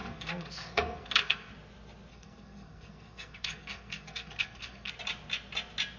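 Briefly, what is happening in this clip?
Hand socket ratchet clicking in long runs of quick, even clicks as the mounting bolts of a new engine are run down on a mower deck.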